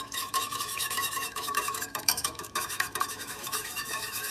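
Wire whisk beating eggs and citrus juice in a stainless steel saucepan, its tines clicking and scraping rapidly against the metal.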